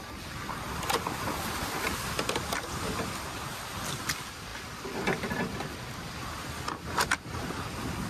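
Suburban driving slowly over a rough dirt and gravel road: steady tyre and road noise with scattered knocks and rattles from the body and suspension.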